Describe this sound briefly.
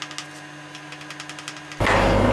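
Knife tip ticking against the bottom of a round aluminium baking tray as it scores soft dough into diamond slices.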